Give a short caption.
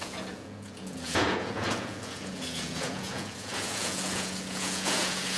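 Hydraulic excavator's diesel engine running, its note dipping now and then, as the bucket smashes through plate-glass windows and the building frame. Repeated crashes of breaking glass and building material, about eight of them.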